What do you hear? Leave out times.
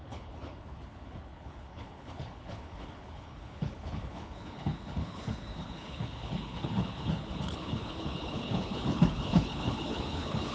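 A Class 350 Desiro electric multiple unit running into the platform. Its wheels knock over rail joints in a clickety-clack rhythm that spreads out as the train slows, over a rumble and a high steady squeal.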